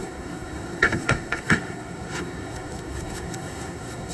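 Three quick sharp taps close together a little over half a second in, the last the loudest, then faint small clicks: a metal spoon knocking against a ceramic bowl of paint while small sponge pieces are handled.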